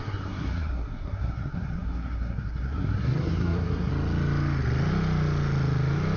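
Ducati Monster's 937 cc V-twin engine running as the motorcycle rides slowly through traffic. It is a rough rumble at first; from about three seconds in, its pitch rises and falls with small throttle changes.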